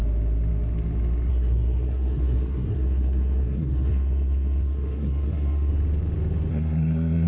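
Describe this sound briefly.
Honda Civic Nouva's engine heard from inside the car under acceleration.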